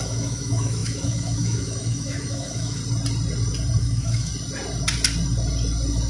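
Plastic bike mobile holder being handled as its clamp knob is turned, with one sharp plastic click a little over four and a half seconds in, over a steady rushing background noise with a low hum.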